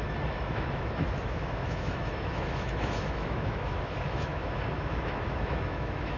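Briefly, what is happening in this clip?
Freight train of autorack cars rolling steadily over a steel truss bridge: a continuous low rumble of wheels and car bodies.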